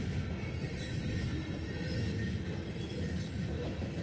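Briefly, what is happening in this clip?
CSX freight train of covered hopper cars rolling past close by: a steady loud rumble of steel wheels on the rails, with thin high squealing tones from the wheels coming and going.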